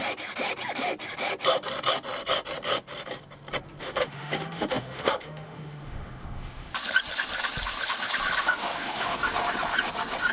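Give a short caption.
Hacksaw cutting through a carbon tube.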